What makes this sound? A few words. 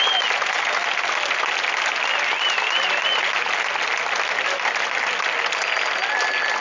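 applause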